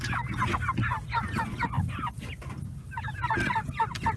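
A crowded flock of Jumbo Cornish Rock broiler chickens calling, many short calls tumbling over one another, with a brief lull just past the middle.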